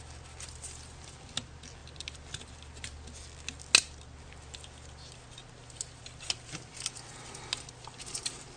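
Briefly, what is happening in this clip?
Small plastic parts of a model locomotive clicking and snapping under gloved fingers as a speaker housing is pushed and worked onto the frame, not yet seating fully. Scattered sharp clicks.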